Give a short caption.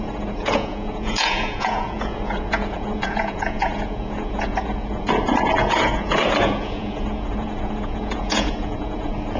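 Scattered clicks and knocks of a capsule coffee machine's parts being handled and moved.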